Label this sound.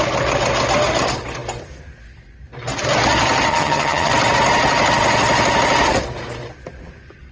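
sewing machine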